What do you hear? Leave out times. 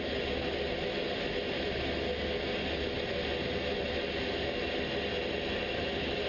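Steam locomotive 33-037, an ex-German class 52 2-10-0, running along the line, heard close beside the engine as a loud, steady noise.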